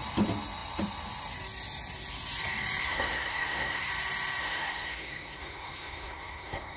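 Small electric motor of a Stihl 12-volt portable chainsaw grinder running with a steady high whine that swells and then fades out about two thirds of the way through, with a few handling knocks near the start.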